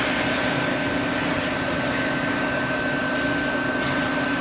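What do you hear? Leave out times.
Steady machine drone of an indoor ice arena: a low hum with a thin, high steady whine over it and an even noise underneath.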